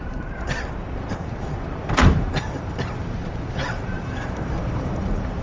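A car door slammed shut once, sharply, about two seconds in, over a steady low background.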